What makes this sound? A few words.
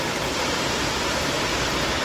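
running water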